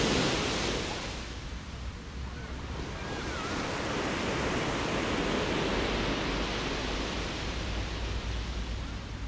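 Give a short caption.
Sea surf breaking and washing onto the shore.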